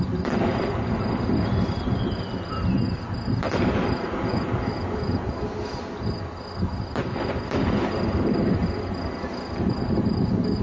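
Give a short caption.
Aerial firework shells bursting with sharp bangs, about seven in all, some in quick pairs, over a steady low rumble.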